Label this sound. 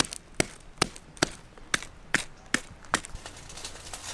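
pounding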